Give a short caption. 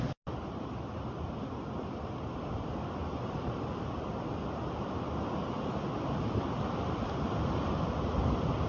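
Hurricane-driven surf breaking heavily on a beach, a steady rushing roar of waves mixed with wind buffeting the microphone.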